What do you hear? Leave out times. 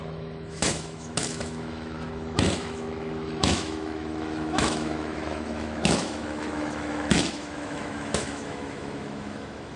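Boxing-gloved punches and shin kicks landing on Muay Thai kick pads held by a partner.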